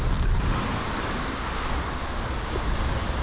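Road traffic noise: a car going by, swelling about half a second in and fading, over a low, uneven rumble.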